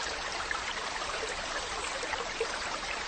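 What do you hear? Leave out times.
Shallow rocky stream running steadily, water trickling and splashing over stones, with a few brief faint knocks or splashes.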